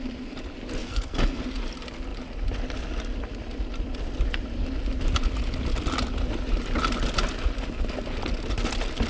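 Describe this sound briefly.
Mountain bike being ridden on a dirt singletrack trail: frequent sharp knocks and rattles from the bike over the rough ground, over a heavy low rumble and a steady low hum.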